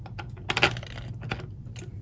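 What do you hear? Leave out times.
Light metallic clicks and scrapes of a Lishi 2-in-1 lock pick being inserted and worked in a deadbolt's pin-tumbler cylinder, with a few sharper clicks, over a steady low hum.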